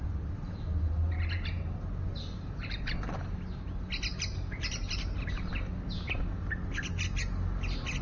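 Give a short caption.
Yellow-vented bulbuls calling, with many short chirps and squawks repeated throughout, as fledglings beg to be fed by the parent.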